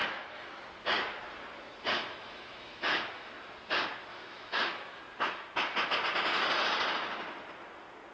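Narrow-gauge coal-fired 2-8-2 Mikado steam locomotive working hard, its exhaust chuffing in loud, sharp beats that quicken from about one a second. About five and a half seconds in, the beats come in a fast run and merge into a sustained rush of exhaust that fades away over the next two seconds.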